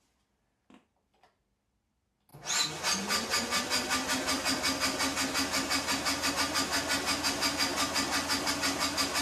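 Electric dynastart motor cranking a custom single-cylinder motorcycle engine over without firing, with the decompressor vent holes in its new cylinder head open. After a few faint clicks it spins up quickly about two seconds in and runs on at a steady, fast cranking speed with an even pulse of about five beats a second.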